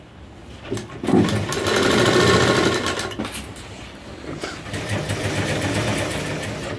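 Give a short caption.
Sewing machine stitching in two runs.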